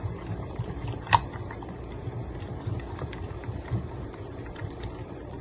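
Spoon stirring yogurt and mint chutney in a glass bowl: soft wet squelching with light ticks of the spoon on the glass, and one sharper clink about a second in.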